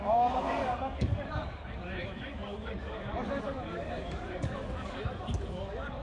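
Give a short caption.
Five-a-side football in play: players' shouts and calls over a steady background hubbub, with several sharp thuds of the ball being kicked scattered through.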